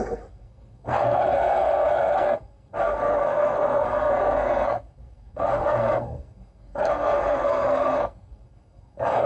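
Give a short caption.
Excalibur Phantom Force chess computer's motor-driven magnet carriage under the board whirring as it slides pieces across the board by itself.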